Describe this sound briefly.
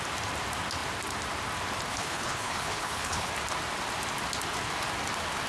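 Steady rainfall, an even hiss of many drops.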